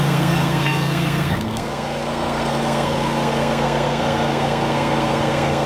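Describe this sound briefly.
Gasoline engine of a Norwood LumberMate LM29 portable band sawmill running steadily, its note shifting abruptly a few times.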